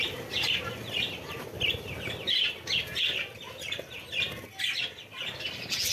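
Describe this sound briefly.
A flock of budgerigars chattering in many short, quick chirps.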